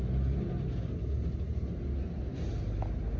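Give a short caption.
Steady low rumble of a moving road vehicle, heard from inside the cabin.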